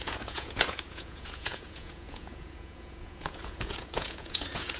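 Vintage paper and plastic-film potato chip bags being handled, crinkling in faint, scattered crackles.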